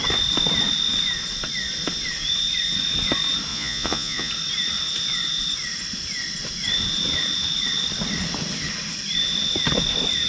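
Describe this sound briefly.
Night insect chorus.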